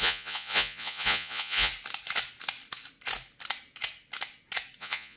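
Airsoft BBs being pushed from a speedloader into a Begadi Pro 150-BB AR midcap magazine: a quick, uneven run of small sharp clicks that grows sparser and stops near the end.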